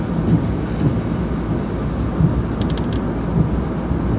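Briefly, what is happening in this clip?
Steady road noise of a car driving on a wet highway, heard from inside the car: tyre noise on wet pavement over a low engine hum.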